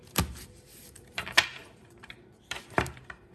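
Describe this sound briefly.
A deck of oracle cards shuffled by hand.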